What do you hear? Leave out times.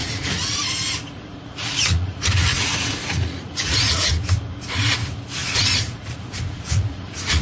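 Swapper3D nozzle-swapping add-on on a Prusa i3 3D printer at work.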